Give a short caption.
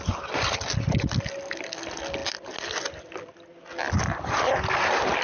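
A catfish being worked free of a nylon gill net by hand at a boat's side: irregular rustling of net mesh and a plastic bag with scattered clicks, water trickling and sloshing.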